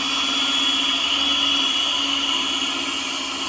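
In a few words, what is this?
robot vacuum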